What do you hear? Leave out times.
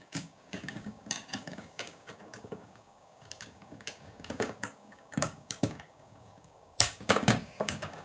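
Plastic K'nex rods and connectors clicking and snapping together as a frame is assembled by hand, with pieces knocking on a wooden tabletop. The clicks come irregularly, with a few louder clusters of snaps.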